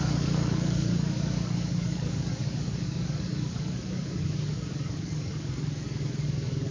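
Steady low drone of a running motor vehicle engine.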